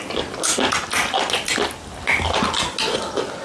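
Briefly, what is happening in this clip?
Two people chewing and lip-smacking as they eat potato fufu dipped in slimy ogbono soup, with meat, by hand: a steady run of irregular wet smacks and small clicks.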